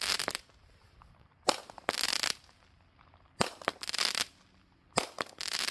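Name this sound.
firework cake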